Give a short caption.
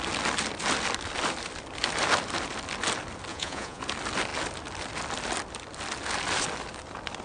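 Woven plastic tarp being bunched and gathered up by hand, crinkling and rustling in a steady run of quick crackles.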